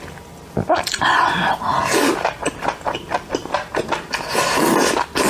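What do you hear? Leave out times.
A person slurping and chewing sauced enoki mushrooms up close: many quick wet clicks of chewing, broken by several sucking slurps.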